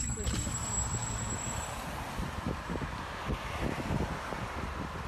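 Car interior while driving: a steady low rumble of engine and road noise heard inside the cabin.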